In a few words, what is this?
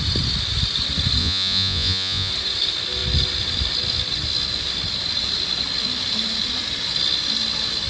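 excavator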